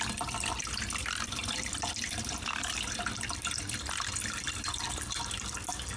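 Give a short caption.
Tap water running into a sink.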